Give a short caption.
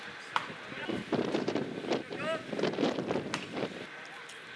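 Baseball game sounds.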